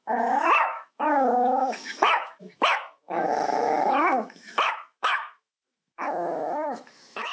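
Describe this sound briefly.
A dog barking and growling in a string of short separate calls, several with a pitch that wavers up and down, with dead silence between them.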